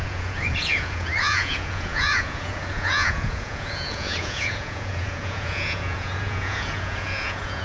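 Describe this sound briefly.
Crows cawing, a run of short calls one after another, over a steady low hum.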